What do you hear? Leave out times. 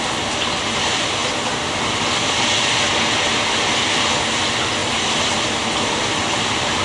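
Heavy rain pouring steadily in a thunderstorm.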